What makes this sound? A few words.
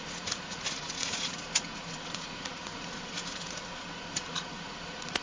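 plastic bag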